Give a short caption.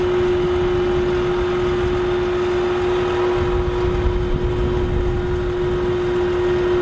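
Large farm-tractor diesel engines working hard in deep mud.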